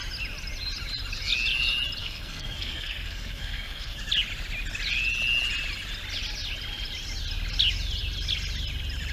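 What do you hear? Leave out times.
Several small birds chirping and singing together.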